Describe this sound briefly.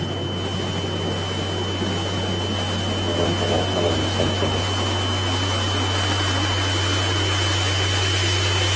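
Sound-design drone from a film trailer: a steady low hum and a thin, steady high whine under a hiss that swells and grows brighter throughout.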